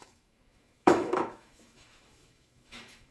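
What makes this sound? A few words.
bowl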